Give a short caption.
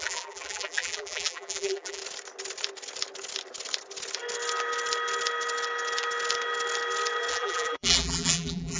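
Repeated strokes of an Irimo folding knife's blade slicing strips off corrugated cardboard, a rasping scrape with each cut, as an edge-sharpness test.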